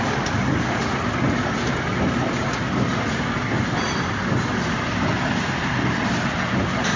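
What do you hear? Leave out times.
Sterilization pouch making machine running steadily.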